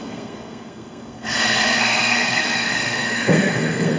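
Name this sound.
breathing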